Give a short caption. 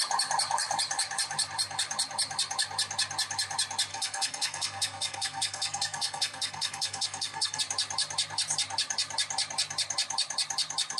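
Cummins PT injector flow test bench running an automatic test.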